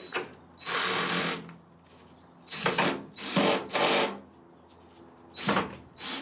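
Cordless drill driving the tailgate panel screws home in about six short spurts, each under a second, with pauses between them.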